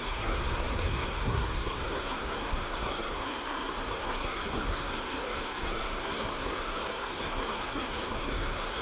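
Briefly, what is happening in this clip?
Shallow woodland brook babbling steadily over stones and small riffles, an even rushing hiss.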